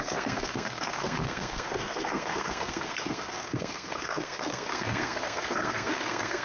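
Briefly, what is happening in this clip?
Rain falling: a steady, dense patter of drops on wet ground and surfaces.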